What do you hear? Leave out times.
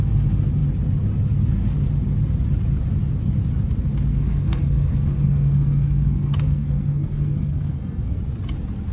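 Cabin noise of a Boeing 777-300ER on its takeoff roll: a loud, steady, deep rumble of the GE90 engines at takeoff power and the wheels on the runway.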